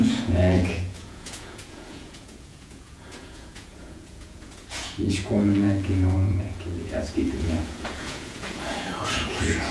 Vank, Arménie - Praying in the monastery
After a terrible storm, some farmers went on the top of this volcano. There's a monastery and they came to pray. This recording is the time they pray inside the church. As you can hear, there's no celebration. They simply light candles and say good words to the holy virgin. Their manner to pray is completely simple.
Armenia, September 2018